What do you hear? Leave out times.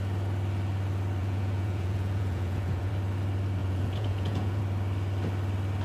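Diesel engine of a Cat single-drum vibratory roller running at a steady speed as the roller drives down off a lowbed trailer.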